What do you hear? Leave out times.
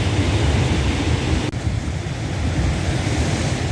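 Ocean surf washing and breaking against the rocks, with wind buffeting the phone's microphone as a steady low rumble.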